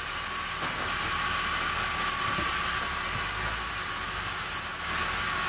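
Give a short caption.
Sawmill saw running steadily with a high, even whine, cutting black acacia logs.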